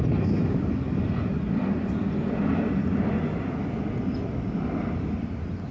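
Jet airliner's engines rumbling overhead as the plane moves away, the low rumble fading steadily.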